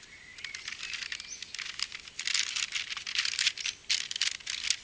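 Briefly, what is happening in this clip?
MRE packaging being handled.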